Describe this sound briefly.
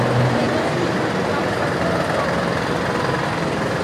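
City street ambience.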